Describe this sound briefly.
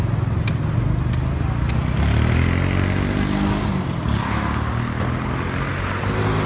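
Street traffic: motorbike and car engines running close by over a steady low rumble.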